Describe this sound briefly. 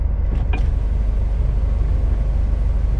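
Scania S500 truck's 13-litre straight-six diesel running with a steady low rumble while it moves at low speed.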